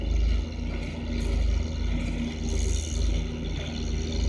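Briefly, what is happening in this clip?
CASE 450 DX mini tandem-drum road roller's engine running steadily as the machine drives across turf, growing louder as it approaches.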